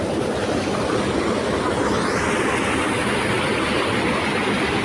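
Fast-flowing muddy stream rushing over its stony bed: a steady rush of water.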